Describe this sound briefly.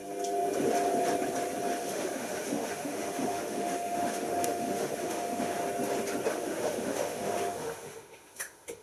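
Tricity Bendix AW1053 washing machine on its pre-wash.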